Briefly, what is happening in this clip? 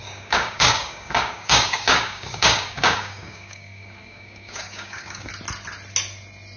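Chef's knife chopping almonds on a plastic cutting board.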